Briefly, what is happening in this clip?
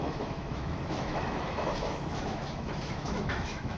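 Diesel railcar running along the line: a steady low engine drone under rapid, irregular wheel clatter over the rail joints.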